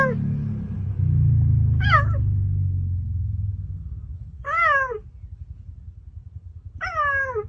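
Cheetah meowing like a house cat: four short, high calls, each rising a little and then falling, a couple of seconds apart. A low rumble runs under the first two calls and fades away.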